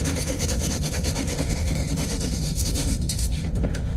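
A coloured pencil shading on paper in rapid, even back-and-forth strokes as hair is filled in on a drawing.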